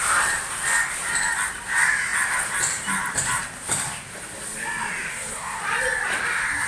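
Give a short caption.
Crows cawing repeatedly, with a faint steady high-pitched tone underneath.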